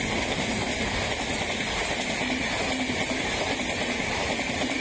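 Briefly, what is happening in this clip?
WAP-7 electric locomotive horns and passing express trains.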